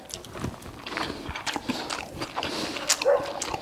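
Close-miked chewing and lip-smacking of a mouthful of food, with short sharp clicks of a knife and fork against a plate.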